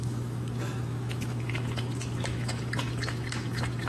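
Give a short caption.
Shih-poo puppy eating from a stainless steel bowl.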